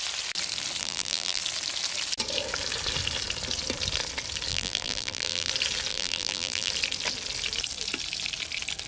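Rui fish pieces frying in hot mustard oil in an aluminium kadai: a steady, dense sizzle, with a metal spatula scraping and turning the pieces in the pan.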